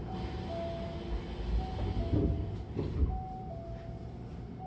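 Commuter train's double sliding doors closing: a two-note falling door chime repeats about every one and a half seconds while the door leaves slide shut and meet with two knocks about two and a half and three seconds in, over the low rumble of the stopped train.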